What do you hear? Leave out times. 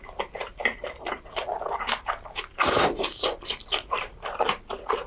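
Close-miked chewing of spicy chicken feet with glass noodles and bean sprouts: wet, chewy mouth sounds with many small clicks and crunches, and a couple of brief low hums.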